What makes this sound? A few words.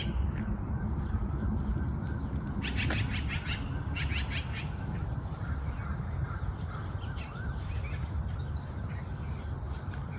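bird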